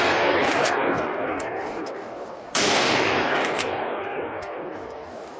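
Two rifle shots about three seconds apart, each followed by a long rolling echo that slowly fades away.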